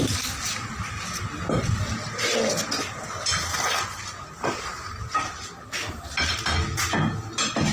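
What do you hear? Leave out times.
Irregular metallic clinks and knocks from steel bars and screw jacks used to lift a brick house.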